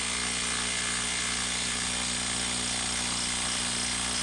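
Kobalt 24-volt brushless impact driver hammering steadily as it drives a 4.5-inch lag screw into a wooden log.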